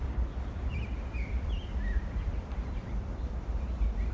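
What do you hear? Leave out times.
Small birds chirping in short, scattered calls over a steady low background rumble of outdoor ambience.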